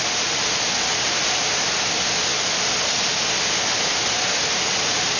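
Cheese applicator machine running on a bread line, its brush roller and conveyor going with shredded cheese falling onto the bread: a loud, steady, even noise with no distinct beat or tone.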